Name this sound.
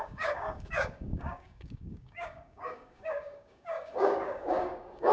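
dog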